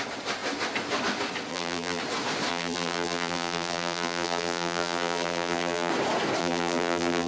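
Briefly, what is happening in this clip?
Model garden-railway train running on its track: a dense, rapid clickety-clack of the small wheels on the rails, steady throughout.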